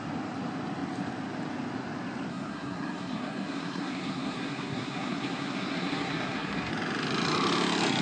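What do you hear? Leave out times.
Steady hum of distant traffic.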